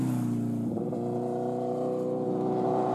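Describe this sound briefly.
Sport motorcycle engine revving through a series of bends, its pitch repeatedly climbing under acceleration and dropping as the throttle rolls off.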